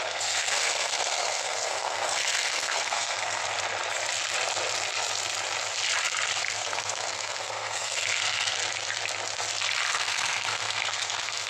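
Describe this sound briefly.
Food deep-frying in hot oil in an iron kadai: a dense, crackling sizzle of bubbling oil.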